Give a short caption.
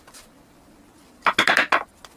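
A steel pricking iron being struck to punch stitching holes in leather.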